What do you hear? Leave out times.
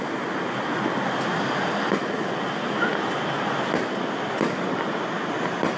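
Aerial fireworks shells bursting in the distance: about twenty sharp bangs at irregular intervals, some in quick pairs, over a steady background noise.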